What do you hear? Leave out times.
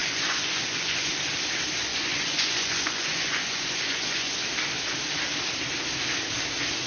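Heavy rain falling steadily: a dense, even hiss full of sharp drop and splash ticks.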